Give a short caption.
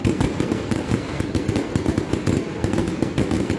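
Fireworks display.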